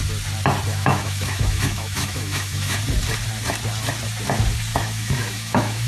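Chef's knife chopping fresh parsley on a wooden cutting board: a quick run of light taps, with a few louder knocks of the blade on the board, two of them about half a second in and one near the end.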